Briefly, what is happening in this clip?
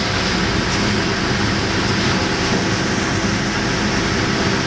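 Sawmill log-carriage and headrig machinery running steadily, a loud continuous mechanical noise with a steady motor hum.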